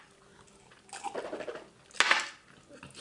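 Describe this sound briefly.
A person's breathy huffs and sharp exhales.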